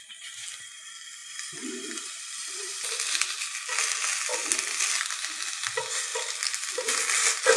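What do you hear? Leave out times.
Tarako (salted pollock roe) frying in a thinly oiled frying pan, sizzling with a few pops.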